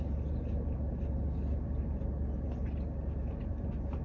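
Steady low rumble inside a parked car's cabin, with a few faint small clicks.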